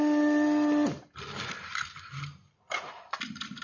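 Vacuum pump of a Weller WR3M rework station running with a steady hum while the desoldering iron sucks solder from the IPM pins. It shuts off about a second in, its pitch falling briefly as it stops, and faint clicks and taps follow.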